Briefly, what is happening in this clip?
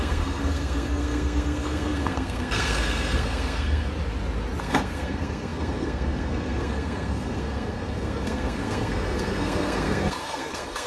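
Cars driving through a deep water-filled pothole in a street: steady engine and tyre noise.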